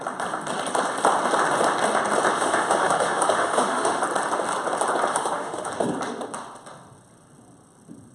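Congregation applauding with many hands clapping. It sets in sharply just after the start, holds dense for about six seconds, then dies away.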